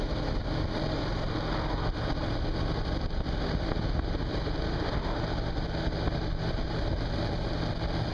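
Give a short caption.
Suzuki V-Strom 650's V-twin engine running at a steady cruise, under an even rush of wind and road noise from the moving motorcycle.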